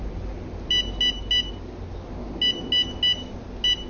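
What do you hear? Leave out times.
Touchscreen control panel of a Woojamark thermal transfer overprinter giving short, high key-press beeps as it is tapped, singly and in quick runs.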